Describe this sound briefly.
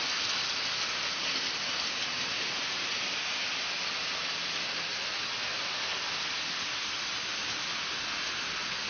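00 gauge model trains running on the track.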